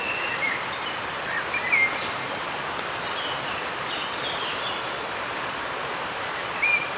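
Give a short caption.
Steady rushing of a river with birds chirping over it. The calls are short and scattered.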